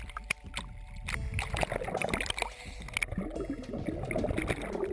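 Seawater churning and bubbling around an underwater camera just below the surface in heavy swell, with many sharp clicks through it.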